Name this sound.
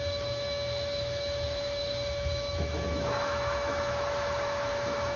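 power drill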